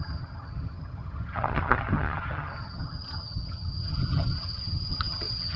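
Wind rumbling on the microphone with water sloshing and splashing about one and a half seconds in, under a steady high-pitched whine.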